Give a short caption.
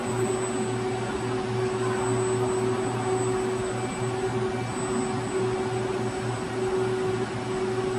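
Steady machinery hum of a robot-tended CNC machining cell running, with a constant low drone and a thin high whine over a noisy hiss.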